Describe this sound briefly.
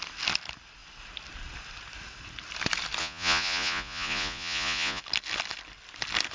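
Sea water rushing and splashing around a Romany Classic sea kayak as it is paddled and surfed through breaking waves, with paddle strokes in the water.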